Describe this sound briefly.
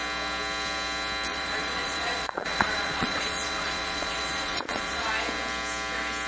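Steady electrical mains hum with a ladder of evenly spaced overtones, with a faint, distant voice underneath.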